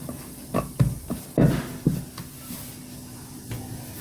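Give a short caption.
Hands rolling and pressing a log of soft dough on a wooden board, with a few dull knocks on the board.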